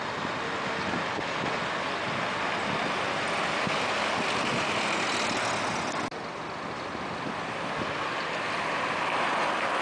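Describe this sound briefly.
Street traffic.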